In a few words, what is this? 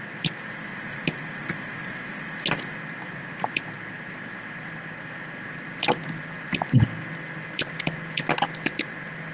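computer mouse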